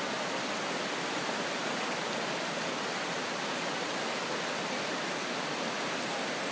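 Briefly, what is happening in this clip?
The Ardèche river in flood, swollen by heavy rain upstream, rushing through rapids: a steady, loud whitewater rush.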